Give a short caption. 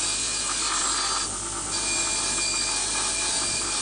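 Bench grinder running while a long steel bolt is held and turned against its spinning wheel: a steady abrasive rasp over the motor's high whine.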